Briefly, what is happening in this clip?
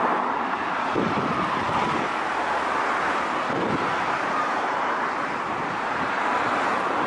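Steady city road traffic noise, with a streetcar approaching along the tracks.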